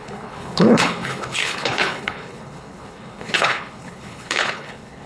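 Small plastic Lego pieces being handled: a series of sharp clicks and taps, the loudest about a second in, then scattered clicks as parts are pressed together and set down on a wooden tabletop.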